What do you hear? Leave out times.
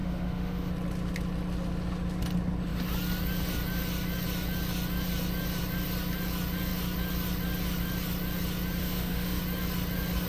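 Fishing boat's engine running steadily with a constant low hum.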